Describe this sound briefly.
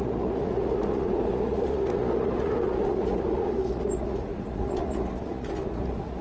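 Seoul Metro Line 2 subway train running, heard from inside the carriage.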